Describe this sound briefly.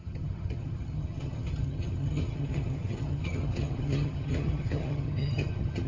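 Diesel locomotive horn, on a Norfolk Southern SD40-2, blowing the grade-crossing signal.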